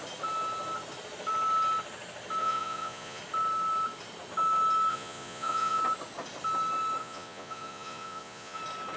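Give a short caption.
Reversing alarm of a 1977 Flyer E-800 electric trolley bus backing up during a wye turnaround.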